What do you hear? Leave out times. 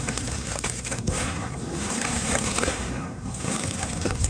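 Soft grey dirt crumbling in squeezing hands: clumps breaking apart with an irregular crackle, and crumbs and grains pattering back onto the heap.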